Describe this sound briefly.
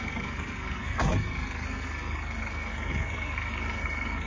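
GAZelle Next van's four-cylinder diesel engine idling steadily just after starting.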